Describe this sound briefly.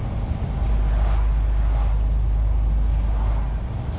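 MAN TGX 470 truck's diesel engine running under way, heard from inside the cab as a steady low rumble with road noise.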